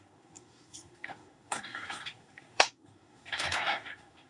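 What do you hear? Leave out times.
Hands handling cardstock and paper on a scrapbook page: a run of small clicks, taps and crinkling rustles.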